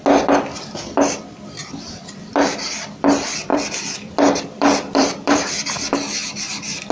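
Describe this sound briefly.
Writing strokes.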